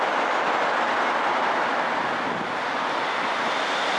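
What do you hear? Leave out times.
Traffic noise from passing vehicles, swelling and fading in several waves as they go by.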